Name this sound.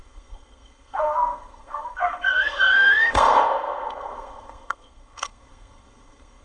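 shotgun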